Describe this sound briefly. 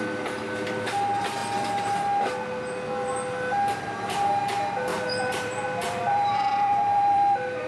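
Passenger train coaches' wheels squealing on curved track through the station points, shifting between a few steady high pitches, with clanks and clicks as the wheels cross rail joints and switches.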